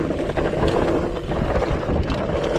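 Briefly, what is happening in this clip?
Mountain bike ridden over rocky singletrack: tyres crunching over rock and dirt, and the bike rattling with frequent knocks.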